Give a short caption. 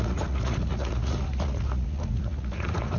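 Hand truck wheels rolling over gravel and work boots crunching on it, a dense crackle of small clicks, over a steady low rumble.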